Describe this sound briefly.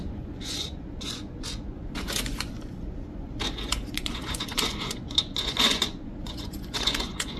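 A small clear plastic bag of Lego pieces crinkling as it is handled, and small plastic Lego pieces clicking and clattering as they are tipped out onto a tabletop.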